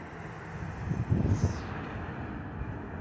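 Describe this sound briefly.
Airbus A330-200's twin Pratt & Whitney PW4000 turbofans giving a steady jet roar as it passes high overhead.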